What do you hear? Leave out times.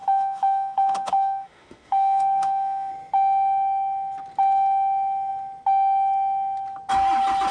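Key clicks.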